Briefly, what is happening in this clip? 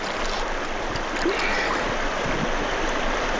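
Shallow mountain river running over stones, a steady rush of water.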